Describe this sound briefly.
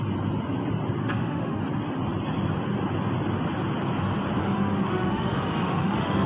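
A diesel locomotive and a long rake of passenger coaches running through a station at speed without stopping: a steady, loud rolling noise of wheels on rails.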